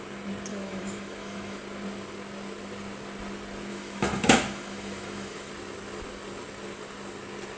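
A steady mechanical hum of a kitchen appliance or fan, with one sharp metallic clank of cookware about halfway through.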